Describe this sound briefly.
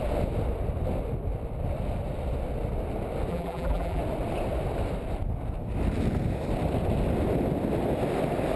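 Airflow of tandem paraglider flight rushing over a GoPro's microphone.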